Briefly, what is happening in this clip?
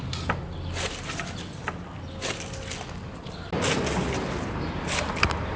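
Handling sounds of a wooden board and pineapples over a plastic basket: scattered light knocks and rustles.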